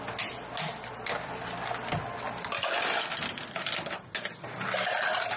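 A few sharp clicks as a clear plastic dome lid is pressed onto an iced-coffee cup, then ice cubes clattering into plastic cups in two dense bursts, about two and a half and four and a half seconds in.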